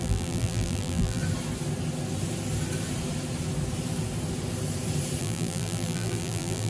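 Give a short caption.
Steady hiss and low rumble of a hot grill as olive-oil-brushed peach halves are laid on its grates and sizzle.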